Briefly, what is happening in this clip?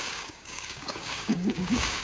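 Footsteps crunching through dry leaves and twigs on a forest floor, with the irregular steps of people hiking.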